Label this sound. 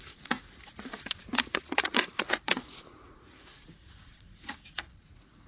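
tapping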